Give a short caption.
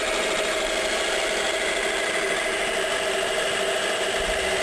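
Homemade scroll saw driven by an electric jigsaw, running steadily with an even mechanical hum.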